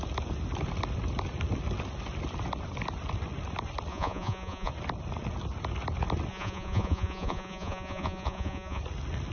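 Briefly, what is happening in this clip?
Bicycle tyres rolling over a loose gravel road.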